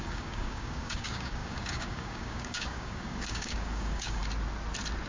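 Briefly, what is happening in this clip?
Light plastic clicking and ticking from a hand-turned Lego Technic motorcycle model, its rear wheel driving the chain, gears and piston engine. About eight sharp ticks come at uneven intervals over otherwise near-silent background.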